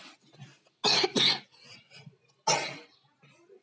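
A child coughing: a quick double cough about a second in, then a single cough near three seconds.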